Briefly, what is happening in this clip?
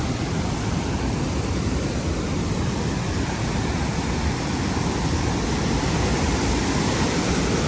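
Floodwater pouring through the gates of a river barrage: a loud, steady rush of churning, muddy water that shifts in tone abruptly a few times.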